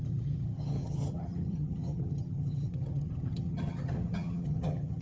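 Restaurant room tone: a steady low hum with a few faint clicks of a fork and chopsticks against a soup bowl while noodles are eaten.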